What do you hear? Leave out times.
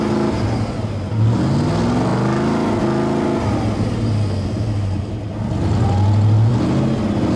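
Diesel engine of an eight-wheeled off-road trial truck running steadily under load as it climbs a dirt mound.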